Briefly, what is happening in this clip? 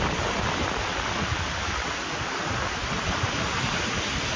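Ocean surf breaking on a rocky reef shore, a continuous wash of waves.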